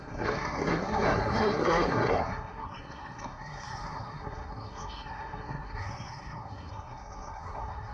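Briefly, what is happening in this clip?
Busy city street traffic: motor vehicles running close by.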